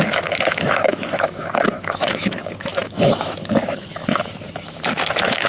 Court-St.-Étienne, Belgique - Dog eating
In the all-animals-eating collection, this is the time of the dog. On a bright sunday morning, Bingo the dog eats its food. It makes a lot of cronch-cronch, but also some pffff and burp... I have to precise this dog is completely crazed !